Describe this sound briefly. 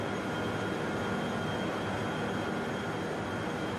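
Paper-making machine running in a mill hall: a steady industrial roar that does not change, with a few steady high whining tones over it.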